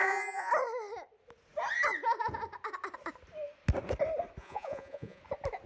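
A child squealing and laughing in high, wavering cries at the start and again about one and a half seconds in. About three and a half seconds in comes a sharp knock, then scattered clicks and rubbing from a phone being handled against clothing.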